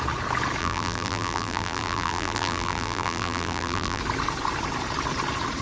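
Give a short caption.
Water spraying steadily down into a shallow inflatable kiddie pool: a continuous patter and trickle on the water's surface, with a low rumble underneath.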